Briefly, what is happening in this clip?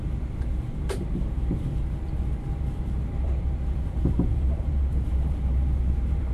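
Steady low rumble of a moving train heard from inside the carriage, with a few sharp clicks and knocks now and then.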